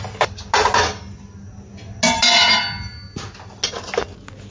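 Stainless-steel kitchenware clattering: a few light knocks, then a louder metal clang about two and a half seconds in that rings briefly before dying away, followed by a few faint clicks.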